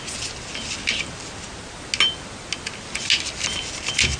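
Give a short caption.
Screwdriver backing a long screw out of the plastic housing of a Konica Minolta DR-311 drum unit: scattered small clicks and scrapes of metal on plastic.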